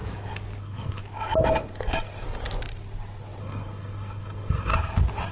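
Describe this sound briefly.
Knocks and clatter of a carved wooden panel and carving tools being handled and shifted on the bench.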